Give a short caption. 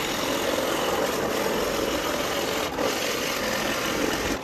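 Drill press running steadily as a 1.5-inch Forstner bit bores deep into a wooden block.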